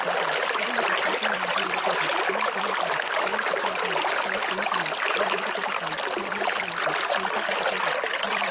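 Steady running water like a stream, with a faint low wavering hum beneath it. This is the masking sound of a subliminal audio track.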